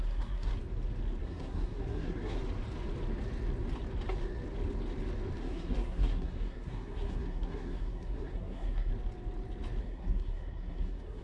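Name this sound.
street traffic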